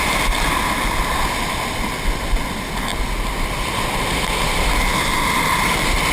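Shallow surf washing and fizzing around a surf boat, with low wind rumble on the microphone and a couple of faint clicks.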